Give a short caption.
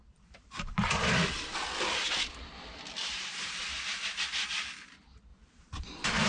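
Dry grain being scooped out of a plastic barrel and poured into a chicken feeder.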